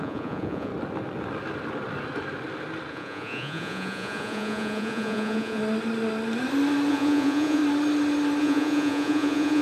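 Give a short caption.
Vitamix 5200 blender's motor starting at a low speed, its whine rising in steps as the variable speed dial is turned up.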